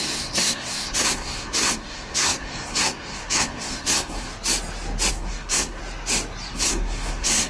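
A woman doing Kapalabhati fire breathing: quick, forceful exhalations through the nose, each a short sharp puff, at a little under two a second, with passive in-breaths between. One longer breath comes near the end.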